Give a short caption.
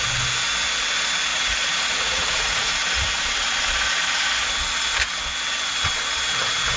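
Power drill boring a 9/16-inch hole through the steel rear axle spring pad of a 1952 Dodge Coronet. A few knocks as the bit is set in place.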